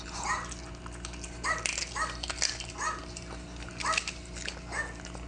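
Recorded dog barks played back, short yaps about once a second, while a Maltese eats kibble with light clicks against its bowl.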